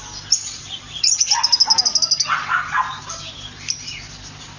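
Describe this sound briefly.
Caged lovebirds chattering faintly.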